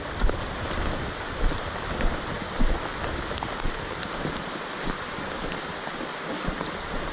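Steady hiss of rain falling on the forest foliage, with soft low thumps of footsteps on the trail roughly once a second.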